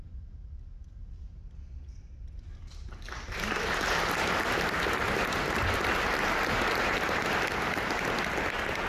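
A hushed concert hall for about three and a half seconds after the band's final chord, then the audience starts applauding. The applause rises quickly and stays loud and steady.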